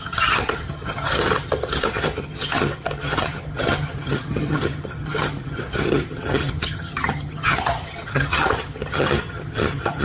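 Hard ice being bitten and chewed: rose-shaped frozen ice cubes cracking between the teeth in a rapid, irregular run of crisp crunches.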